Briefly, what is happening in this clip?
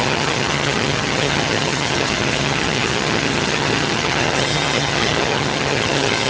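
Fish-processing line running: stainless-steel machinery and plastic conveyor belts make a steady, even rushing noise.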